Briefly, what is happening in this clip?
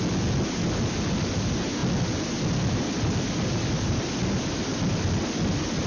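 Massed snare drums and bass drums (tambores and bombos) all beating together in a dense, steady rumble that overloads the phone's microphone. This is the Rompida de la Hora, the 'breaking of the hour' that opens the Holy Week drumming.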